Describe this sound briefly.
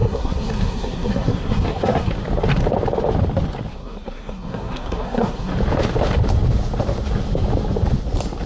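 Vector Vortex electric bike riding over rough ground: a steady low rumble of wind and rolling noise, broken by scattered knocks and rattles.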